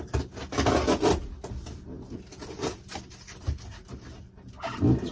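Large cardboard box being handled and slid around: rustling and scraping of cardboard, loudest about a second in, with a few light knocks and another scrape near the end.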